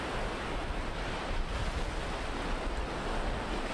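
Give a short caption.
Surf breaking and washing up the beach, a steady hiss of waves, with gusts of wind rumbling on the microphone now and then.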